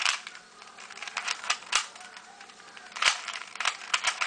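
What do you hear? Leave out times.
A 3x3 Rubik's cube being turned fast by hand.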